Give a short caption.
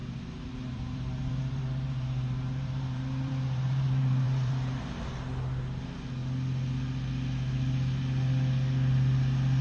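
Wright Stander stand-on mower's engine running steadily under load while it cuts grass.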